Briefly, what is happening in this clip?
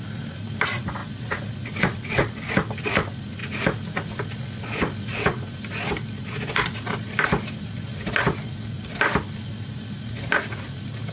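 Chef's knife slicing carrots into rounds on a wooden cutting board.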